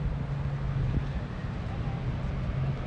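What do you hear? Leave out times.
Busy city street ambience: car traffic passing and pedestrians' voices.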